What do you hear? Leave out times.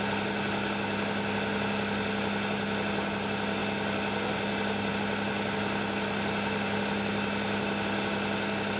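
Mercedes Actros fire truck's diesel engine running at a steady speed while the aerial ladder is raised, a constant droning hum.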